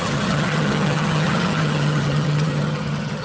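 Box truck engine running as the truck pulls away and drives off: a steady low hum that is loudest about a second in, then fades as the truck moves off.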